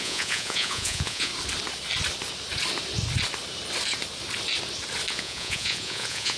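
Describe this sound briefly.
Footsteps of several people in sandals walking on a dirt trail, a steady walking rhythm of short scuffs over a faint constant high hiss, with a few soft low thumps.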